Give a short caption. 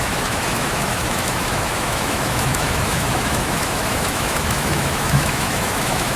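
Steady rain falling, an even hiss, with a few faint ticks now and then.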